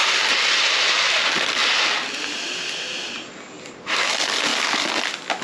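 Breath blown hard through a straw into a foil letter balloon: a long rushing blow of about two seconds, then a fainter flow of air. About three and a half seconds in comes a second blow mixed with crinkling of the foil, then scattered crinkles as the balloon is handled.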